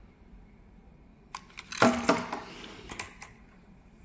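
A few sharp clicks, then a short clatter about two seconds in and a couple more clicks around three seconds, from hands handling a DJI Mini 4 Pro drone that has just been switched on.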